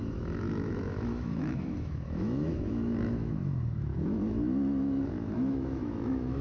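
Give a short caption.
KTM 350 SX-F four-stroke single-cylinder motocross bike engine under hard riding, its pitch repeatedly climbing under throttle and dropping back through gear changes and off-throttle moments.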